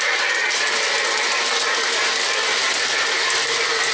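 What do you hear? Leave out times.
Sound system of a brass O-gauge Southern Pacific GS-4 steam locomotive model (QSI QS2 Plus board) playing a rhythmic steam exhaust, with the clatter of the model train's wheels on the track as it runs past.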